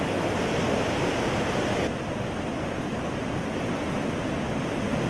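Floodwater rushing, a steady rough noise that turns duller about two seconds in.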